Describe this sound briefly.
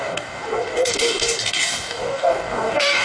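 A protection-trained dog biting and grappling with a decoy in a padded bite suit: scattered sharp cracks and short nasal cries.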